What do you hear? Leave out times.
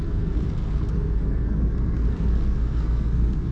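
A car driving on wet city streets: a steady low road rumble of tyres and engine.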